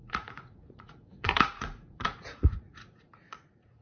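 A baby's hands patting and slapping at food on a plate and the tabletop: irregular taps and knocks, with a heavier thump about two and a half seconds in.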